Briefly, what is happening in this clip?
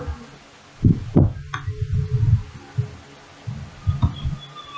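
Dull, low thumps in two clusters and a few sharp clicks from handling at a computer desk, over a faint steady hum.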